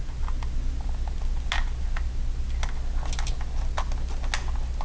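Small screwdriver driving screws into a toy car's plastic chassis, with scattered, irregular light clicks and taps of metal on plastic over a low steady hum.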